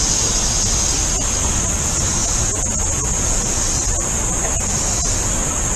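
Steady, high-pitched drone of a summer insect chorus, holding one pitch throughout, over a faint low outdoor hiss.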